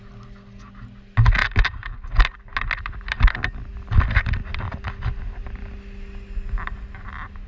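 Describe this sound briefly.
A snowboard sliding over snow, heard through a pole-mounted action camera as a steady low rumble.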